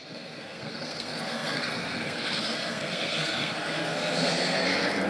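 Turbo Otter floatplane's turboprop engine and propeller running, with a high whine over a steady drone, growing steadily louder.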